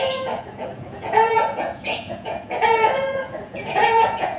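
Short, pitched animal calls repeated about once a second, five in all.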